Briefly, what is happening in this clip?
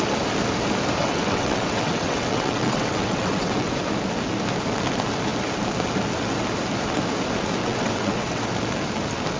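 Steady summer-night rain falling on a car, heard from inside the cabin: an even, unbroken hiss of drops.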